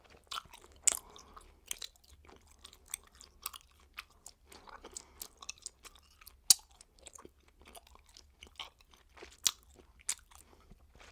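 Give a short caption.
A woman chewing bubblegum: an irregular run of clicks and smacks, a few much louder than the rest.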